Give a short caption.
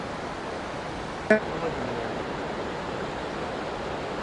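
Fast, high-pressure mountain river (the Kunhar) rushing over rocks and boulders in a steady wash of white-water noise.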